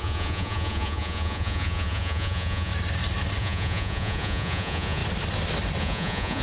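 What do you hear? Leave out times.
Freight cars of a CSX mixed freight train rolling past close by: a steady low rumble of wheels on the rails.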